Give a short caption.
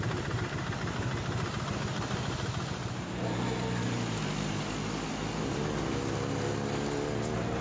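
Motorcycle engines running.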